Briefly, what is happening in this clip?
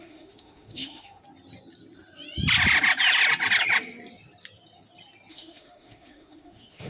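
Mynas calling in a series of short bursts with quiet gaps between.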